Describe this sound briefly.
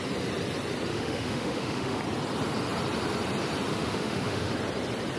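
Steady rush of a fast mountain river's white water tumbling over boulders.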